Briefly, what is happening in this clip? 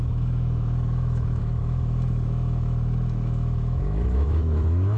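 Ski-Doo snowmobile's Rotax engine pulling away and holding speed. It drops to a steady idle for a long stretch.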